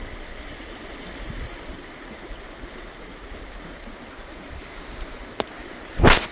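Steady outdoor background hiss, with a loud, brief crackle about six seconds in and a shorter one just before the end.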